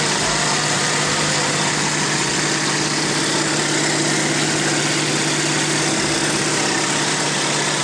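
Loud, steady drone of a North American T-28 Trojan's piston engine and propeller with rushing airflow, heard from inside the cockpit in flight. A steady low hum runs under an even wash of noise.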